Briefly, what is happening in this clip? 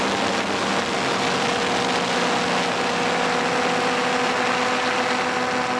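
XK X380 quadcopter's motors and propellers whining steadily under a rush of wind, heard up close from the camera on board.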